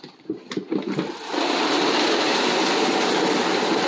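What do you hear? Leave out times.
Dried split chickpeas (garbanzo beans) pouring from a sack into a foil Mylar bag lining a 5-gallon bucket, a dense rushing hiss of beans hitting the foil.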